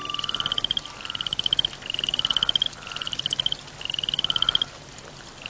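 Frogs calling: a run of about six pulsed calls, each a quick string of clicks under a second long, repeating about once a second.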